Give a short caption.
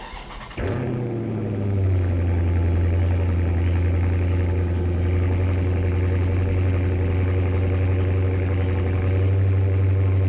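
2016 Dodge Challenger Scat Pack's 6.4-litre 392 HEMI V8 cold-started.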